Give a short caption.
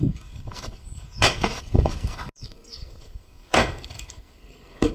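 Axe splitting firewood logs on a chopping block: about five sharp chopping blows, the last two the loudest.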